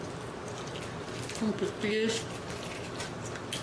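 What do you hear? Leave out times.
A person eating fried chicken: scattered small clicks and smacks of chewing and handling the food.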